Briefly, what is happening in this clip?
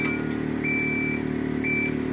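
Disco DSC 141 spinner machine running.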